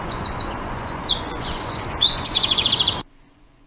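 Songbirds singing outdoors: a string of clear whistled notes and glides, then a fast trill, over a steady outdoor hiss. The sound cuts off abruptly about three seconds in.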